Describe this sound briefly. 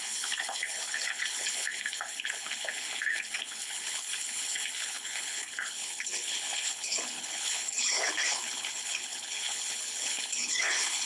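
Chopped onion sizzling in hot oil in an iron kadhai, with a metal ladle stirring and scraping the pan.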